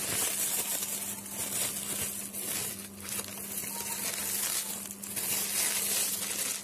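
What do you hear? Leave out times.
Clear plastic packaging being handled and pulled open by hand, a continuous crinkling and rustling with irregular sharp crackles. A steady low hum runs underneath.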